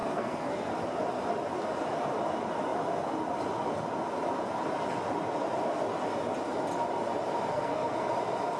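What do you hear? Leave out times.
The Perce-Neige funicular running fast down its tunnel, heard from inside the car: a steady rush and rumble of wheels on rail.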